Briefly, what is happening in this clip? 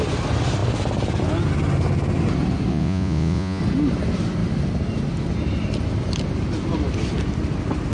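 Steady low rumble of street traffic, with faint indistinct voices.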